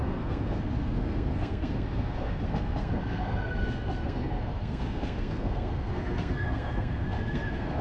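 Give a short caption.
Passenger express train running on the rails: a steady rumble with the clickety-clack of the wheels over the rail joints.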